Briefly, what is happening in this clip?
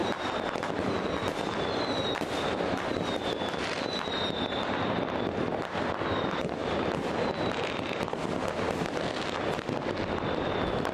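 Many fireworks going off at once all around: continuous overlapping bangs and crackles of rockets and firecrackers, with a wavering high whistle running through.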